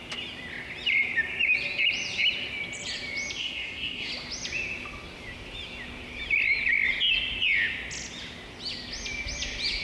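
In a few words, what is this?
birds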